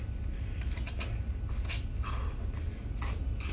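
Shoes scuffing and landing on concrete and a foam exercise mat during butt-down burpees, with several sharp knocks and short hard breaths between them. A steady low wind rumble on the microphone runs underneath.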